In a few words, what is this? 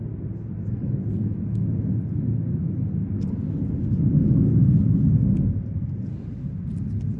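background voices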